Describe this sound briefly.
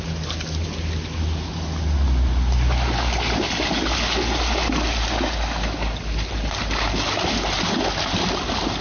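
A dog running and splashing through a shallow, fast-flowing creek after heavy rain.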